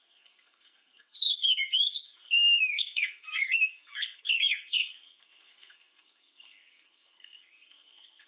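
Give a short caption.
Oriental magpie-robin (kacer) singing.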